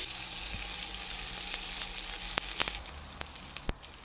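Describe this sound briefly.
Pork slices sizzling and frying in a pan, with a few sharp clicks.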